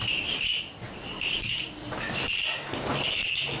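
A man laughing off-camera in short, high, wheezy bursts, about one a second.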